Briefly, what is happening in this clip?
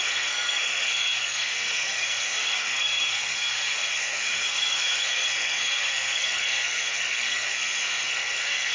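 Revlon One-Step hot-air brush running steadily as it is drawn through hair: a constant rush of blown air with a thin high whine running through it.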